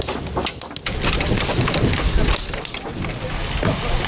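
Wood campfire crackling, with sharp, irregular pops over a faint hiss; the loudest pop comes near the end.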